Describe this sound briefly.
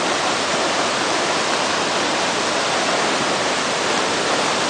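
Waterfall plunging into a rock pool, a loud, steady rush of falling water and spray.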